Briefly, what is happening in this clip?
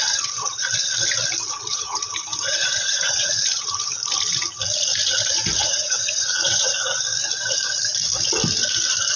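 Tap water running into a stainless-steel kitchen sink as whole sea fish are rinsed and handled by hand, with splashing.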